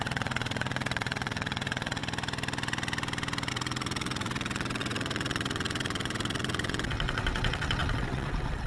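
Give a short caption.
Kubota RT155 walking tractor's single-cylinder diesel engine running under load, pulling a loaded trailer through mud.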